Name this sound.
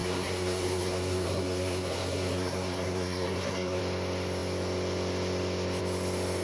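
industrial vacuum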